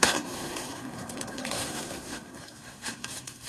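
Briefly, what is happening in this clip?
Tissue paper rustling and crinkling as a package is unwrapped by hand, with a few sharper crinkles.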